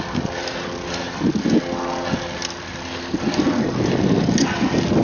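A motor vehicle's engine running steadily at low speed, with wind and road noise.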